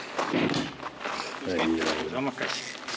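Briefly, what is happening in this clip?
Footsteps on gravel.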